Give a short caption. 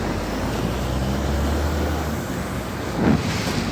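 LiAZ 6213.21 city bus running at a stop amid street traffic.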